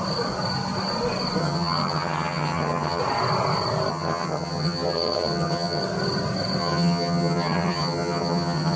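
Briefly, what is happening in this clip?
Crickets chirping steadily in a constant, even pulse.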